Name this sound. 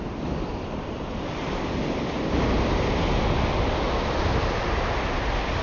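surf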